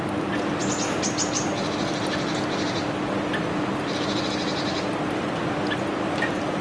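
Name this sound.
ambience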